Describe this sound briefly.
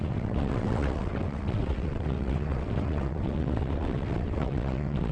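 Twin-turbo Nissan 350Z's V6 engine running steadily during a drive, a low hum with wind buffeting the microphone.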